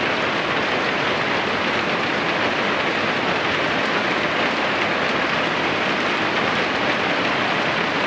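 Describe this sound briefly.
Steady rain falling and splashing into standing water on a flooded yard, an even hiss that does not let up.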